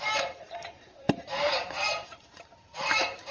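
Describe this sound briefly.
Rubber clutch-fork dust boot on a Renault squeaking and rubbing against the gearbox housing as it is pressed and worked into place by hand.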